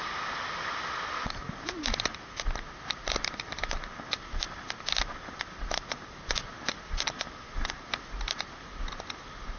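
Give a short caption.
Irregular sharp clicks and light knocks, with soft thuds beneath some of them: handling and footstep noise from a GoPro action camera carried by someone walking through brush.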